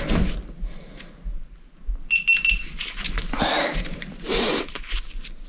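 Three quick high beeps from a handheld action camera, followed by clicking and rustling as the camera and its bendy-leg tripod are handled with gloved hands.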